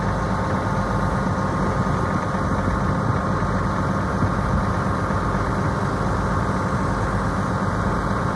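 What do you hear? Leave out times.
Case-IH 7120 Magnum tractor's six-cylinder diesel engine idling steadily.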